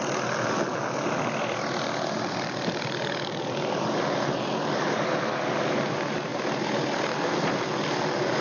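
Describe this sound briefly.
Hughes/MD 369E helicopter's Allison 250 turboshaft and rotor running at flight power as it lifts off and flies away. The sound is steady.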